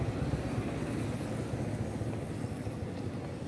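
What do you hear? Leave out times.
Outdoor road noise.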